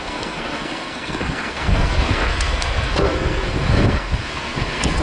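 Wind buffeting the microphone over the low rumble of mountain-bike tyres rolling on a dirt road. The rumble grows louder about one and a half seconds in, and a few sharp clicks come through.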